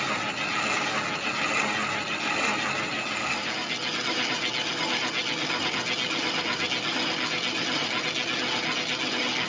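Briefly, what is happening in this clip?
Large manual lathe running, turning a big spoked gear blank while a carbide-tipped boring bar cuts its bore: steady mechanical clatter.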